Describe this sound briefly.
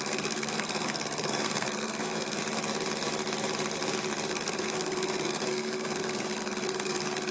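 Honda racing motorcycle engine idling steadily during warm-up, its pitch and level holding even throughout.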